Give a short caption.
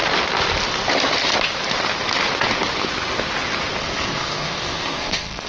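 Footsteps rustling and crunching through dry leaf litter and twigs.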